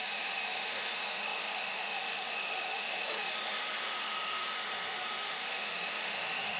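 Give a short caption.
Warrior heat gun running.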